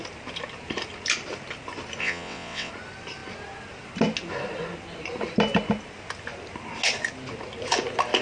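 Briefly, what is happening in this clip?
Crisp bites and chewing of slices of unripe green Indian mango, with sharp, irregular crunches throughout.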